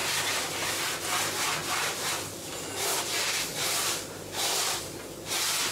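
A gloved hand wiping a wet sponge over a painted plaster wall in repeated swishing strokes, about one every half second to second and louder from about three seconds in: the wall being washed down with sugar soap to lift grease before painting.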